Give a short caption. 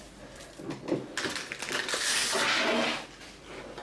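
Paper and plastic packaging being handled.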